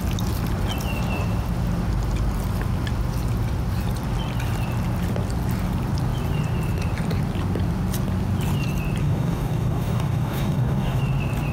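A dog mouthing, licking and chewing at a raw whole lake herring held in a hand: scattered faint wet clicks and smacks. Under them runs a steady low hum, and a short high chirp repeats every second or two.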